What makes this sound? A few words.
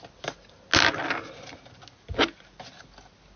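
stapler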